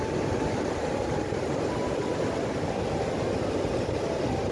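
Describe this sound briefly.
River water pouring over a long low ledge of rocks in a broad cascade, a steady, even rush at high winter flow.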